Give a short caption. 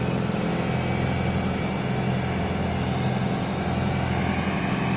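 Massey Ferguson 1736 compact tractor's diesel engine running steadily under load while it drives a front-mounted two-stage snow blower whose auger and impeller throw snow out the chute.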